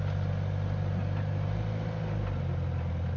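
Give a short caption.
Small crawler bulldozer's diesel engine running under load while grading dirt.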